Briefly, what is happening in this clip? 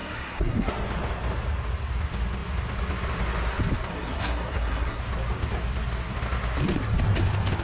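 A cloth pad rubbing over a vinyl sticker to press it onto a Sintra PVC foam board, with scattered clicks of handling, over a steady low rumble.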